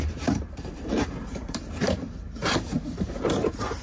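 Cardboard box being opened: its fold-down tabs flipped down and the lid lifted, giving a series of short cardboard snaps and scrapes, about one every half to one second, the sharpest about half a second in.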